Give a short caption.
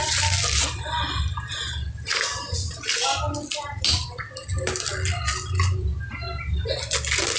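Clear plastic wrapping on a new water filter cartridge crinkling and tearing as it is handled, in several short rustling bursts.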